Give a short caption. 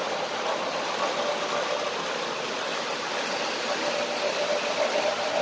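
Two O-gauge model trains running on a two-level layout, a steam locomotive and a diesel each pulling freight cars: a steady running sound of wheels on the track with a constant hum.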